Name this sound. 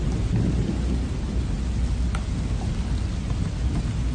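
rain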